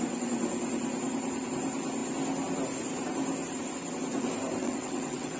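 An engine running steadily at idle: an even hum that holds one speed throughout.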